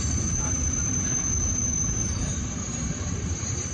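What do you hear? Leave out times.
Old passenger carriages of a steam-hauled train rolling slowly out of a station: a steady low rumble from the running gear.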